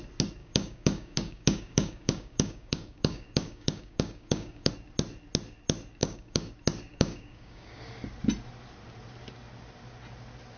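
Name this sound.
hammer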